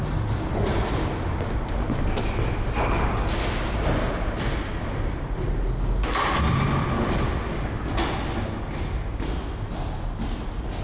Bundesbank, Leibnizstr. - Eingangshalle / entry hall
04.12.2008, 11:30: Eingangshalle der Deutschen Bundesbank / entry hall ambience federal bank of Germany, Berlin